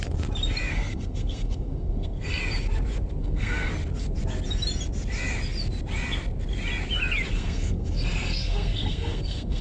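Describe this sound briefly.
Jungle babblers calling: many short, high calls and chirps scattered throughout, over a steady low rumble.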